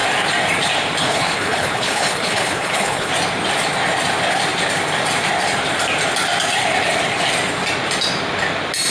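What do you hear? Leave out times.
Bar spoon stirring a cocktail in a stainless steel mixing pitcher: a steady rattling clink of metal.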